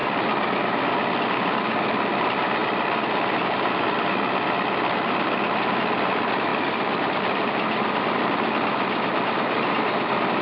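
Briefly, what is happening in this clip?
SK-5 Niva combine harvester running steadily while windrowing buckwheat: a loud, constant drone of the engine and the moving header, heard from the cab.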